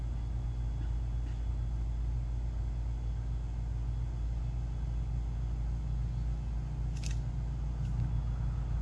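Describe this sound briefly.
A steady low mechanical hum.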